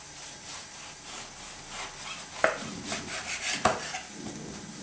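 Knife sawing through a burger bun on a wooden chopping board: a run of soft rasping strokes, with two sharper knocks about two and a half and four seconds in.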